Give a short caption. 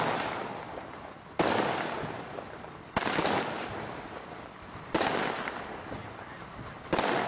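Consumer aerial fireworks going off in quick succession.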